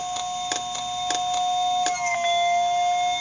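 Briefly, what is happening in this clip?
An IBM Deskstar 7200 RPM hard drive's spindle motor, picked up electromagnetically through a telephone-listener coil and amplifier.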